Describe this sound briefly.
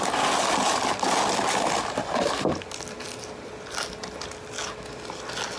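Person eating KFC food close to the microphone.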